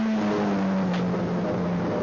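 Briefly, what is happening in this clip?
Race car engine heard from inside its stripped, roll-caged cabin under hard driving.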